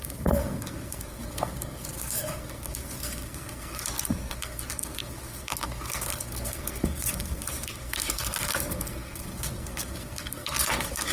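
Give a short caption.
Budgerigars busy in their cage: scattered light clicks, taps and rustling from beaks and feet on perches, bars and toys. A brief high whistle comes late on.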